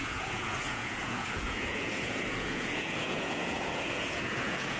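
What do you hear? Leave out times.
Stream water rushing down a cascade over granite boulders.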